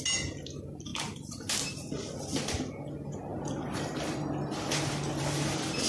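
A person chewing a mouthful of food close to the microphone: a few sharp wet mouth clicks, then a soft hiss that slowly grows louder, with one louder smack near the end.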